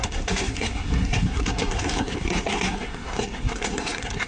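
Irregular knocks and rattles, several a second, of a vehicle rolling over a rough gravel dirt road.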